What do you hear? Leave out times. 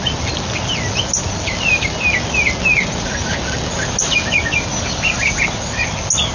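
A large flock of blackbirds calling all together: a dense, continuous chatter of short squeaky chips.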